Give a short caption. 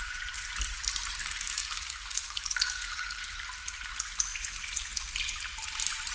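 Water drops falling into water: a dense, steady patter of high plinks and clicks, many with a short ringing note.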